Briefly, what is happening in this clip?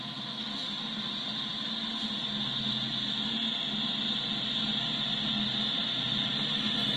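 A freight train's tank cars rolling past: a steady rumble and rail noise from the wheels that grows slightly louder through the stretch.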